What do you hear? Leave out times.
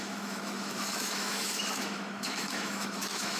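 Hand tools hacking into a large block of rigid foam, chunks crunching and tearing loose.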